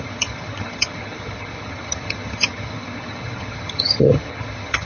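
Computer keyboard keys clicking faintly as a terminal command is typed: several separate keystrokes in the first second, a few more between two and three seconds, and a single keystroke about five seconds in. A short low sound comes about four seconds in.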